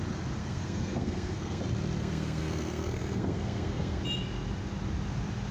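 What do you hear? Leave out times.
Traffic and wind noise recorded from a moving vehicle on a city street: a steady engine hum under a constant rush of wind on the microphone.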